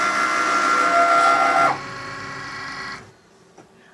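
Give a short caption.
Cricut Maker cutting machine's motors running as it drives the mat and blade carriage.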